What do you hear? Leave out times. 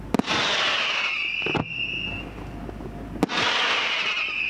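Aerial fireworks display.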